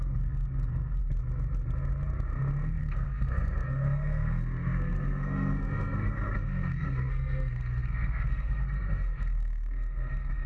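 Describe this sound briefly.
2013 Honda Foreman ATV's single-cylinder engine running under way, heard close up from the front rack.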